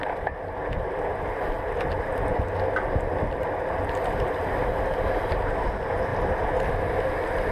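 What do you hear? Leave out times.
Steady wind rushing over a bike-mounted GoPro's microphone, mixed with tyres hissing on wet pavement, as a racing bicycle rides at speed in a pack.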